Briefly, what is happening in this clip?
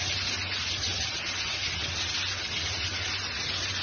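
Handheld shower head spraying water onto a golden retriever's wet coat.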